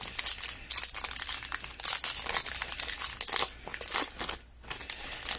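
Foil wrapper of a Topps 2021 Series 1 baseball card pack crinkling and tearing as it is handled and opened, a dense run of crackles that eases briefly near the end.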